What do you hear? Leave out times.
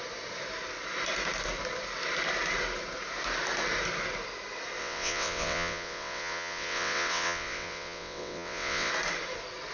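Electric hand mixer running in a stainless steel bowl of thick dough.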